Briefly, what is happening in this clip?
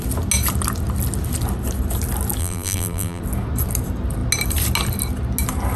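Chopsticks clicking and scraping against a ceramic bowl while stirring raw fish fillet pieces with seasoning: light, irregular taps, a few sharper clinks among them.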